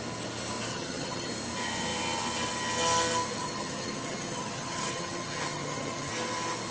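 5-axis CNC machining center milling a laminated katsura wood block: a steady high whine from the spindle and cutter over running machine noise, with a louder stretch of cutting noise about three seconds in.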